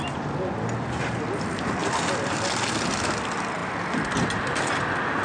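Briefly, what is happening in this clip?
A wheelchair crashes over at the foot of a skate ramp onto pavement.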